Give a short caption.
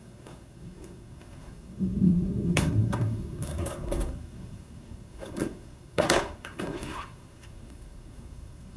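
Lego bricks clicking and clattering as pieces are handled and pressed together on a tabletop.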